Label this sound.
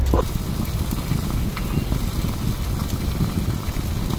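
campfire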